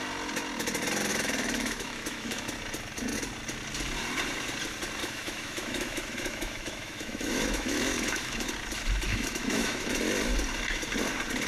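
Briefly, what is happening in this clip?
Off-road dirt bike engine revving up and down as it is ridden, rising and falling in pitch with the throttle.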